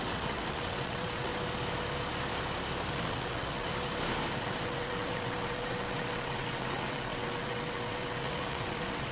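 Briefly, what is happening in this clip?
Fire engine running at idle: a steady engine drone with a constant mid-pitched hum over it.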